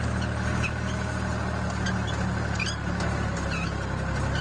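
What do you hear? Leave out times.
Univerzal 445 tractor's diesel engine running steadily under way, heard from the cab.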